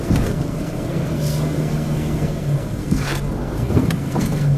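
A Jeep's engine running steadily at low revs while crawling over rough dirt, heard from inside the cabin. A few sharp knocks and rattles from the body and suspension come over the bumps.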